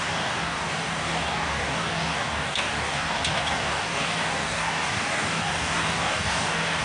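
Boat engine running steadily under wind hiss on the microphone, with two light clicks about two and a half and three and a half seconds in.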